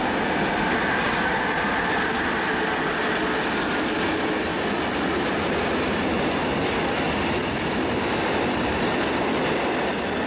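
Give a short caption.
Freight train of long tank wagons rolling past at speed: steady wheel-on-rail noise with the clickety-clack of the wagons over the rail joints.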